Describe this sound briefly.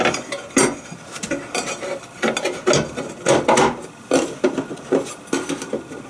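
Scattered light clicks.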